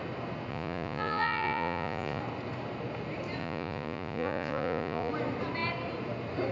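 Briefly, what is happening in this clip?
Mostly speech: a few short spoken phrases with pauses between them, over the steady background sound of a large gym.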